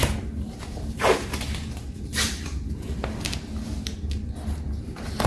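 Blue painter's tape being pulled and pressed onto the hull of an inflatable dinghy to outline a patch area: short, quiet rasps about a second apart.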